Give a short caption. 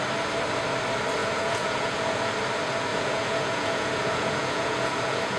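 MOPA fiber laser marking machine running a steady, even hum while it engraves lettering into a metal plate, with a few faint clicks.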